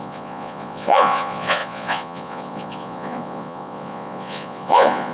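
Dogs playing: one dog gives a short bark about a second in, followed by a few fainter yips, and another short bark near the end.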